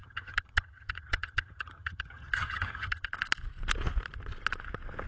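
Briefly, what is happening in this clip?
Downhill mountain bike rattling down a rough dirt singletrack: a rapid clatter of clicks and knocks from the chain, frame and tyres over the ground.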